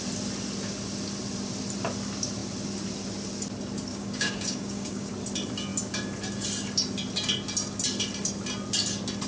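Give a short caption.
Battered sweetfish frying in deep oil in a cast-iron pot.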